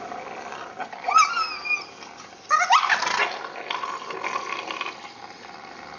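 Wolf pup squealing in protest at an adult wolf that guards a resource and has snapped at it. A short high cry that rises and falls comes about one and a half seconds in, then a louder rising cry, trailing into a lower steady whine.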